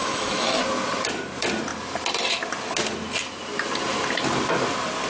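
Long-handled metal ladle stirring rava kesari and knocking against the side of a large metal cooking pot: a few sharp clanks about a second apart, over a steady background hiss.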